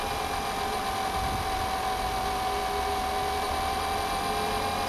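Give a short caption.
Electric motor and gear drive of a Traxxas Stampede 4x4 radio-controlled car whining.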